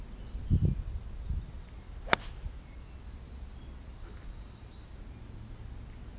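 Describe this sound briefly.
Golf iron striking the ball on a tee shot.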